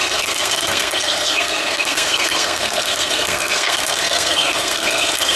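A wire balloon whisk beating a thin, watery liquid in a glass bowl, its wires ticking and clinking rapidly and irregularly against the glass.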